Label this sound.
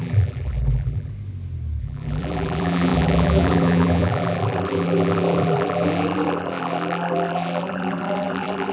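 car engine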